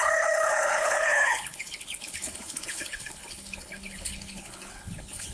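A rooster crows once, a long, loud call of about two seconds. It is followed by quieter clucking and short peeping calls from the poultry.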